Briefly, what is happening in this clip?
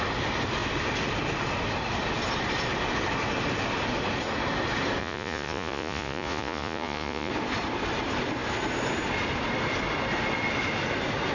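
Container wagons of a broad gauge freight train rolling past close by: steady wheel-on-rail noise with clicking over the rail joints and thin high wheel squeals.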